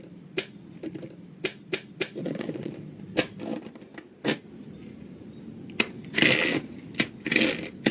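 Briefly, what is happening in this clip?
Small neodymium magnetic balls clicking and snapping together as layers are pressed into a block, with sharp single clicks, quick runs of clicks and short rattling bursts as rows of balls shift against each other.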